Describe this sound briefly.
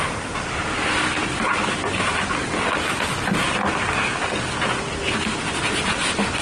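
A fishnet stocking being stretched and pulled over a craft pumpkin: irregular rustling, scratching and light taps of fabric and fingers against the pumpkin's shell.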